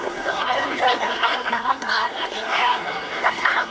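Crowd chatter: many voices talking over one another.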